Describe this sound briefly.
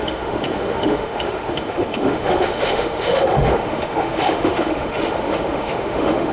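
A Belanger car wash tunnel heard from inside the car: water spray and cloth brushes sweeping and slapping across the body.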